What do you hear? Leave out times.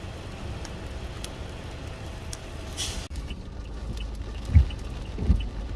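A car passing on a wet road.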